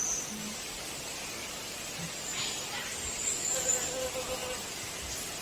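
A honeybee buzzing faintly, with a short steadier hum a little over three and a half seconds in.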